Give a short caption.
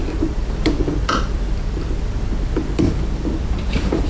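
Hands working small parts on a motorcycle: a few scattered light clicks and taps.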